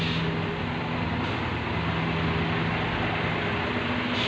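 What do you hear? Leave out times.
Truck engine idling steadily.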